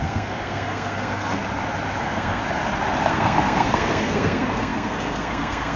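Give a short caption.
Cars driving past on a town street.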